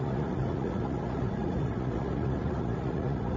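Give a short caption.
Jet aircraft noise in two parts.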